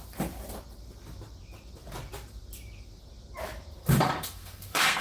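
Shipping packaging being stripped by hand from a tool chest: light rustling and small knocks, then two loud sharp snaps or rips, about three and a half seconds in and again a second later.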